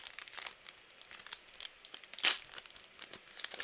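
A trading-card booster pack wrapper being torn open and crinkled by hand: a run of sharp crackles and rustles, the loudest tear about two and a half seconds in.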